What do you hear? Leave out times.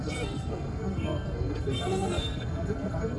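Several men's voices talking together in a group, over a steady low background rumble.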